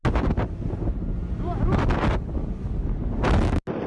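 Wind buffeting a phone microphone on a fast-moving motorboat, with a heavy rumble of engine and water. It cuts off abruptly near the end and gives way to a steadier rushing hiss.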